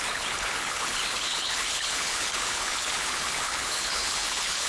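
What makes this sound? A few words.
stream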